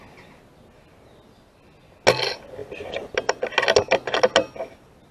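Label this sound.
gunshot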